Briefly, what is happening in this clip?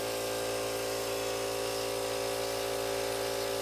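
Homemade double-acting engine built from scrap, running steadily on the workbench with a constant high mechanical whine.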